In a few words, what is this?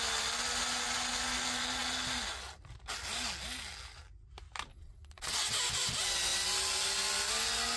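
electric screwdriver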